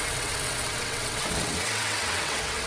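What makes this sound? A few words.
car engine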